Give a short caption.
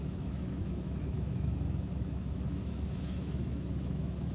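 A motor running steadily, a low rumble with a droning hum.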